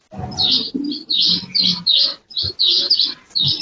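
A bird chirping: a quick run of short, high notes, about three a second.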